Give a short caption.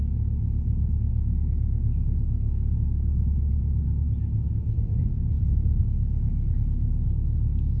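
Narrowboat's diesel engine running steadily at cruising speed: a constant low rumble.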